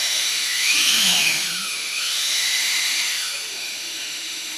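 Cordless drill running with a long, thin (about 4 mm, 12-inch) bit, boring down through layers of one-inch foam board. The motor's whine rises and falls in pitch several times as the speed changes, and stops near the end.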